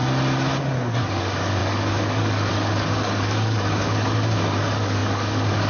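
Land Rover Defender 90 Td5's tuned five-cylinder turbodiesel running hard under load, heard from inside the race car's cab, with gravel and wind noise over it. The engine note steps down about a second in, then holds steady.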